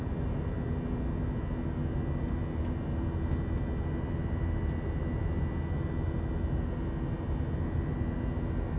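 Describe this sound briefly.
Jet airliner cabin noise in cruise, heard from inside the cabin: a steady low drone of engines and airflow, with several constant hum tones running through it.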